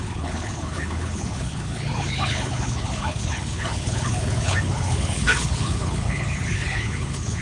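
Busy outdoor market ambience: a steady low rumble of passing traffic under people's voices, one voice standing out about two seconds in and again near the end.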